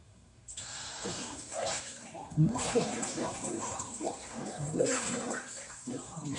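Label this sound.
water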